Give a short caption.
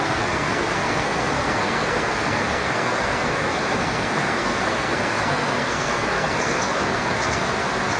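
Steady rush of flowing stream water, even and unbroken.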